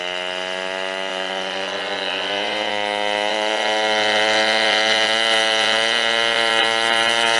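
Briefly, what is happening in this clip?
Peugeot 103 Vogue moped's 49 cc two-stroke single-cylinder engine running with no exhaust pipe fitted, climbing in pitch and loudness as it accelerates toward the listener.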